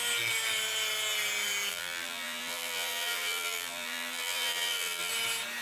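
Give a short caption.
Small hand-held rotary tool spinning a brass wire wheel, scrubbing the solder mask off a copper trace on a circuit board. The motor's whine keeps sagging and recovering in pitch as the wheel is pressed into the board, over a continuous scratchy grinding hiss.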